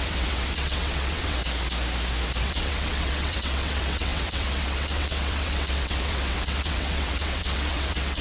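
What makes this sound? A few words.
computer mouse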